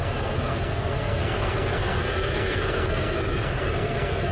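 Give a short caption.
Rheem gas furnace running with a steady rushing hum from its motors.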